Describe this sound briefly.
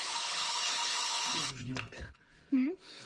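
Hand-held drill running steadily, drilling into a stubborn bolt in a Perkins 4.236 engine block.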